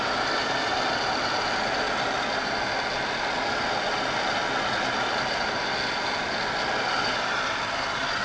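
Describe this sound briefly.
Small electric blower running steadily: a loud, even whirring rush of air.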